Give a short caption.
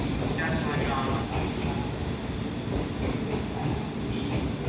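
Kintetsu electric train at a station: a steady low rumble.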